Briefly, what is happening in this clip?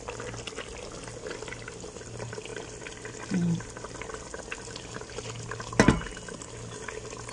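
Chicken gulai curry sauce simmering in a cooker pot: faint bubbling and crackling over a steady low hum, while a whole chicken is lifted out of the sauce with a fork and spoon.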